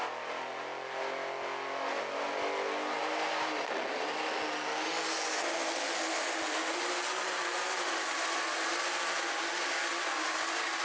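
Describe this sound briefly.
Ford 9600 pulling tractor's engine run hard at full throttle as it drags the weight sled down the track, very loud and steady.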